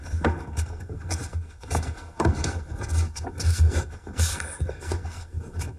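Hands pressing and working a rubber grommet back into a car's sheet-metal floor pan above the fuel pump: irregular rubbing with scattered soft knocks and clicks.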